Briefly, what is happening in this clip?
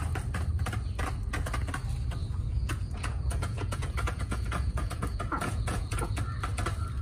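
Chickens pecking feed from a bowl and the dirt ground: a fast, irregular run of small taps.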